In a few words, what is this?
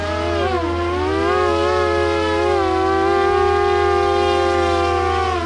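drone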